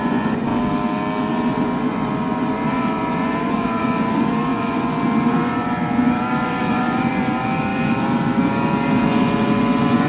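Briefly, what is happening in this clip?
Go-Ped's reed-valve 63cc two-stroke engine with a Jetpro Race 63 expansion pipe running hard at high revs, its pitch climbing slowly as speed builds.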